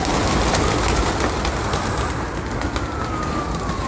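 Domestic pigeons cooing faintly, with a few light taps, over a faint tone that slowly falls in pitch twice.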